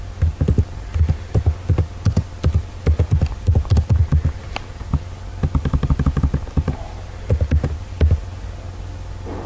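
Typing on a computer keyboard: a run of irregular key presses, with a quick even burst of repeated strokes about five and a half seconds in, stopping near the end.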